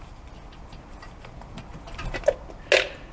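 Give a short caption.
Warm engine oil draining from an Onan QG 3600 LP generator's oil pan into a plastic measuring cup.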